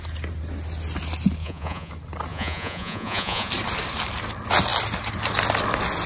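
Dry leaves rustling and crackling as they are carried in buckets and tipped out, louder and denser in the second half. A low steady hum runs underneath and stops about halfway through.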